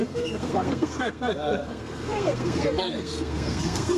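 A 4x4's engine running steadily as it crawls over a muddy, rutted track, with several people's voices going on over it.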